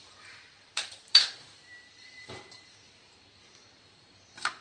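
Four short knocks and clicks from utensils and cookware being handled at the stove, the sharpest about one and a half seconds in, over a faint steady hum.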